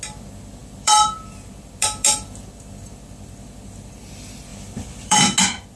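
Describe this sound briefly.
A metal table knife scraping and tapping against a frying pan as mushrooms are pushed out of it: a series of separate sharp clinks with pauses between them, one ringing briefly.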